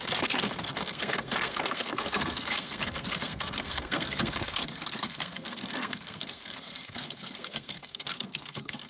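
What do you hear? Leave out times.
Small wooden ram-drawn cart rolling along a dirt road, its solid wooden wheels and axle rattling and knocking continuously with a dense run of clicks.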